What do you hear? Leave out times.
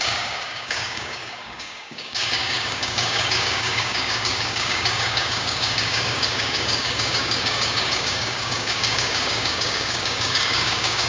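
Speed bag punched very fast with gloved hands, the bag rebounding off its platform in a continuous rapid rattle like a machine gun.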